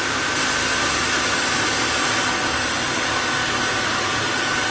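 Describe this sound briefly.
Countertop blender with a glass jug blending fruit and milk into a smoothie. A few light clicks.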